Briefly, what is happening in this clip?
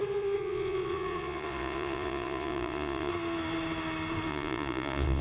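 Sport motorcycle engine under hard acceleration.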